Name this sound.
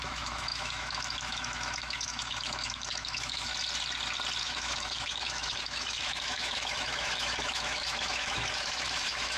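frying chicken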